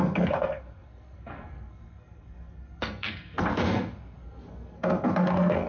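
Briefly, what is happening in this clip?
Pool balls on an English pub-style pool table: sharp clacks of the cue tip on the cue ball and balls striking each other, with heavier thuds of potted balls dropping and rolling back through the table's ball return. About a dozen sudden knocks come in clusters.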